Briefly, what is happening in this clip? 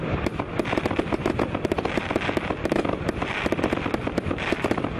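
SQS19116 mixed-size fireworks cake firing a rapid, continuous barrage of shots and crackling bursts.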